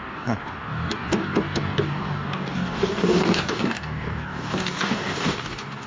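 Irregular knocks, clunks and rattles of plastic and metal scrap being handled in a curbside junk pile, with the loudest clatter about three and a half seconds in.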